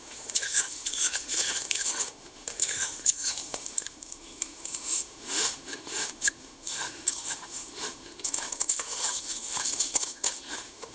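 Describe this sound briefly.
Spoon scraping thick, soft freezer frost off the freezer wall and scooping it up: a continuous crunchy rasping, dense with small crackles, close to the microphone.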